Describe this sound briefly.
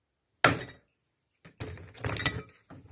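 Hand tools and metal starter parts knocking and clinking on a workbench while a disassembled Paris-Rhône starter motor is worked on. There are about a dozen separate sharp knocks.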